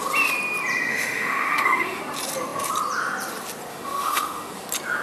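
Birds singing: short warbled phrases and a trill repeat throughout, with a few sharp light clicks scattered among them.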